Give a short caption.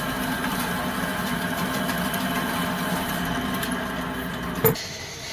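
Electric drill press running steadily while drilling out the rivets that hold the old lining on a tractor brake shoe.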